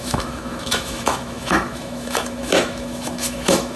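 Playing cards being dealt and flipped down onto a cloth-covered table: a string of about seven short, sharp snaps, the loudest coming roughly once a second.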